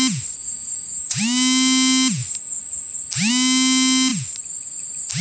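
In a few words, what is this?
insects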